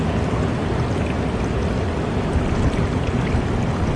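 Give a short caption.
Steady low rush of flowing water.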